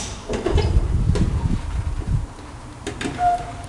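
Unilift traction elevator's mechanism clicking and thudding: a sharp click at the start, low rumbling thumps over the next couple of seconds, more clicks about three seconds in, then a short beep.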